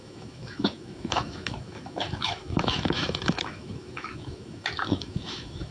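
A dog chewing and crunching cheese balls: an irregular run of sharp crunches, thickest and loudest about two and a half seconds in.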